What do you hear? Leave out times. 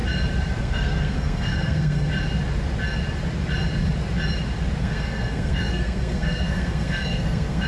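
GO Transit commuter train heard from inside a passenger coach: a steady low rumble of the train rolling along the track.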